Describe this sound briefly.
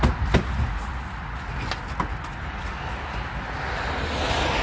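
A car passing on the road.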